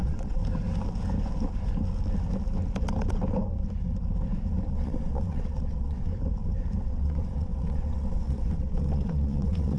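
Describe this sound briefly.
Wind and riding vibration on a cyclocross bike's onboard camera microphone as it rides over rough grass: a loud, steady low rumble with scattered knocks and rattles from the bike.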